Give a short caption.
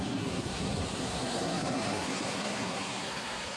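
Ocean waves washing onto a sandy beach, with wind buffeting the microphone.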